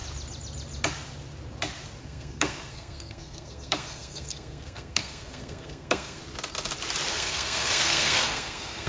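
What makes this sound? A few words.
machete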